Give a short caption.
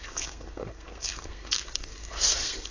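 Close-miked eating of a soft sponge cake roll with a purple filling: irregular wet biting and chewing clicks and squishes.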